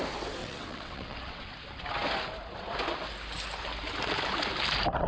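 Wind buffeting the microphone over the wash of sea water around a boat. The hiss cuts off abruptly near the end.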